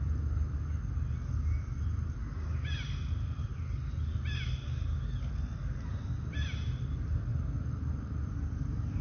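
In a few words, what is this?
animal call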